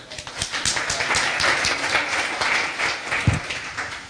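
Audience applauding. The clapping swells just after the start and tapers off near the end.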